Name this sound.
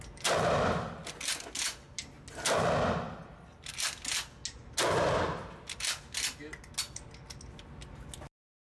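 shotgun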